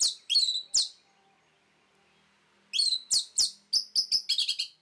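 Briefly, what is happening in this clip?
Orange-headed thrush singing.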